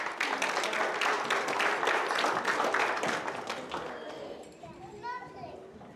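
A crowd applauding with children's voices mixed in. The clapping starts suddenly and dies away after about four seconds, leaving a child's voice near the end.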